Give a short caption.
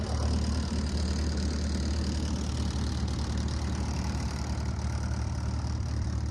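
Fordson Super Major tractor's four-cylinder diesel engine idling steadily.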